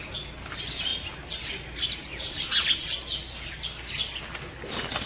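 Small birds chirping and twittering: a steady run of quick, high chirps over a faint low hum.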